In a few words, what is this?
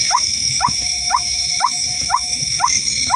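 frog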